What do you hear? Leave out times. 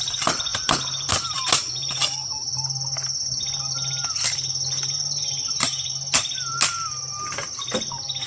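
A steady high-pitched drone of insects, crickets or cicadas, with a few short bird whistles. Irregular sharp knocks and taps are the loudest sounds.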